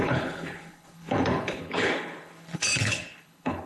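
Metal clanking from hand tools on an aluminium power steering pump held in a steel vise, as its high-pressure outlet fitting is worked loose: about five separate knocks, each ringing briefly.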